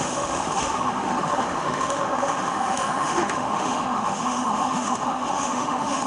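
Plastic-bag gloves rustling and crinkling softly as hands knead a cornstarch-and-water mixture in a plastic bowl, over a steady background hiss.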